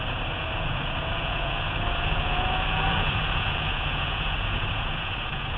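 Car engine drone heard from a roof-mounted camera, mixed with steady wind rush over the microphone, as the car drives down a track straight; a faint whine rises slowly in pitch as it accelerates.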